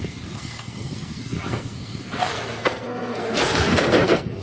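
ARRMA Outcast 8S electric monster truck driving past on asphalt: a rush of tyre and brushless-motor noise that builds from about halfway through, is loudest around four seconds in, then drops off sharply.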